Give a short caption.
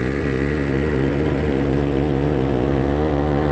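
Paramotor engine and propeller running steadily in flight.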